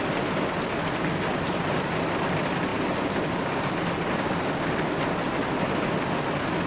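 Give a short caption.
Steady rain falling on a car, heard from inside the cabin.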